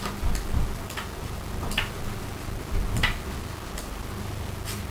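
Irregular light clicks and taps, about one every half second to a second, from hands handling something small, with a couple of soft low bumps. A faint steady low hum runs underneath.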